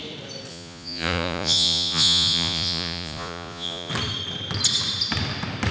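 Basketball game on a gym floor: sneakers squeaking in short high squeals on the hardwood, with the ball bouncing and thudding a few times in a reverberant hall.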